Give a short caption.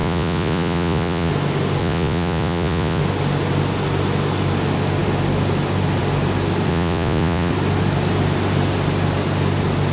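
Milling-plant machinery running: a loud, steady mix of electric-motor hum and grinding and air-rush noise.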